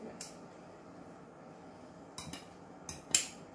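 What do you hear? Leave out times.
A metal knife and fork clinking against a ceramic salad dish in a handful of light, sharp taps.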